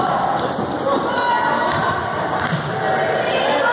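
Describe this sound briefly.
Basketball dribbled on a hardwood gym floor during live play, with sneakers squeaking and voices shouting, all echoing in the gym.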